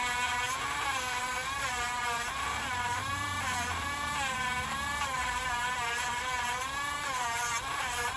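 Dremel rotary tool whining as it files down a dog's toenail, its pitch dipping and rising again and again as the nail is worked.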